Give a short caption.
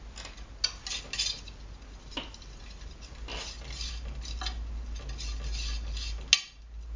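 A brush or palette knife mixing oil paint on a glass palette.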